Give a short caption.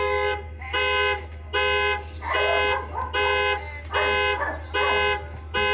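Lexus car alarm going off.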